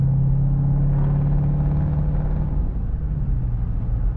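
Straight-piped 2018 Dodge Durango R/T's 5.7-litre Hemi V8 running loud and steady under way, heard inside the cabin; its resonators and mid mufflers have been cut off. The note drops lower about three seconds in.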